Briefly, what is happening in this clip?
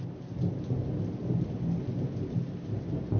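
Steady rain falling, with scattered sharp drop ticks.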